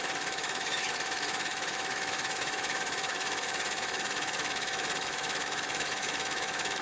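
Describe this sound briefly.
Super 8 film projector running: a steady mechanical whir with a constant hum, unchanging throughout.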